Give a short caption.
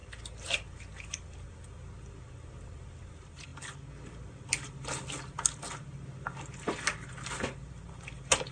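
Homemade borax slime being stretched, folded and pressed by hand, giving irregular sticky squelches with sharp clicks and pops. The pops come thickest in clusters.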